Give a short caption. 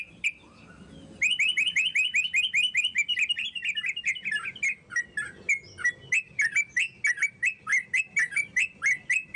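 Caged yellow-vented bulbul (trucukan) singing in full voice.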